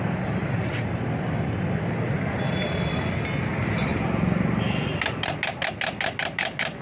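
A hand tool working metal on a motorcycle's rear wheel axle and hub. Over a steady low rumble, a quick run of about ten sharp metallic clicks comes near the end, about five a second.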